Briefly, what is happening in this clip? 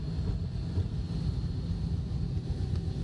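Cabin noise of an Avro RJ85 on the ground after landing: a steady low rumble from its four Lycoming LF507 turbofans.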